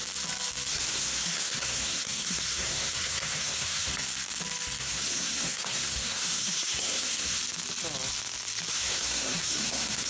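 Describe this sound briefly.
Shrimp, onion and garlic sizzling steadily in hot oil in a wok.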